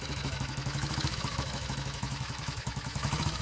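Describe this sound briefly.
AJS single-cylinder motorcycle engine running with an even, pulsing beat.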